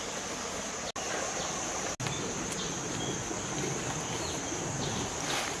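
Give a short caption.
Steady high-pitched drone of forest insects, with a few brief clicks and rustles. The sound cuts out for an instant several times.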